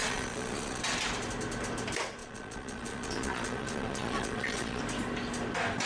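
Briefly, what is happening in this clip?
Water rushing as a pot of boiled ziti pasta is drained, in two long pours with a few clanks of the metal pot. A steady low electrical hum runs underneath.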